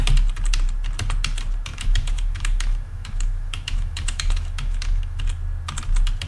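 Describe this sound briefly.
Typing on a computer keyboard: bursts of rapid key clicks broken by short pauses.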